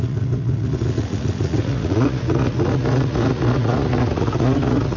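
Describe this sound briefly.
A 2009 Arctic Cat Crossfire 1000 snowmobile's two-stroke twin engine running under way through a loud GGB aftermarket exhaust can. The revs rise and fall again and again with the throttle.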